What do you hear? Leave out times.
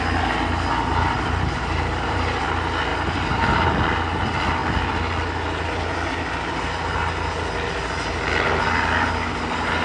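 Helicopter hovering and holding position, its rotor and engine making a steady drone.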